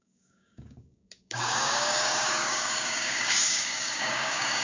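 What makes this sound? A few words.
electric duster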